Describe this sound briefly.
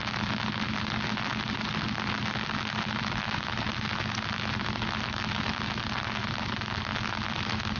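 Rain pattering on an umbrella held over the microphone: a dense, steady patter of drops, with a faint steady low hum underneath.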